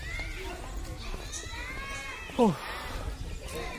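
A rooster crowing: arching pitched notes that end about two and a half seconds in with a loud, sharply falling note.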